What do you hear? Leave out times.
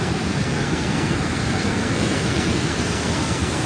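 Ocean surf washing onto a beach: a steady, even rush of noise.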